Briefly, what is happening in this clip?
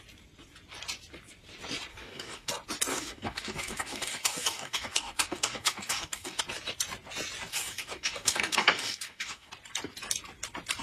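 Close-miked eating sounds: chewing and crackling of food with wet mouth clicks, and now and then chopsticks knocking against dishes.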